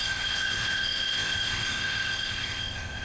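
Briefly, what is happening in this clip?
Freight train cars rolling past on curved track, their wheels squealing in several steady high whining tones.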